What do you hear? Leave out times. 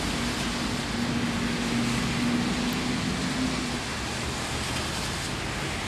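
Steady rain hissing on wet ground and puddles.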